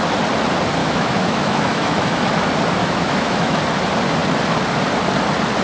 Cedar Creek Park, Parkway Boulevard, Allentown, PA, USA - Waterfall at Lake Muhlenberg
The entire lake funnels into a small waterfall flowing over a man-made wall in the water. It's a peaceful location, and the sound is calming. It's possible to stand on that wall and let the water flow over your feet as you look over the whole lake - pure beauty.